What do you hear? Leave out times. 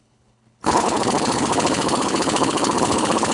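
Pneumatic impact wrench hammering in five separate bursts, two long and three short, with pauses between, as it runs bolts down on a high-pressure pump during reassembly.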